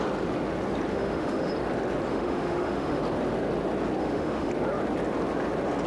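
Container ship under way close offshore: a steady low rumble of its engine mixed with the wash of water along its hull.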